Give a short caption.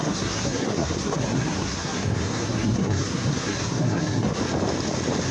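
Wind buffeting the microphone of a camera on a moving motorcycle: a loud, steady rushing noise, heaviest in the low range.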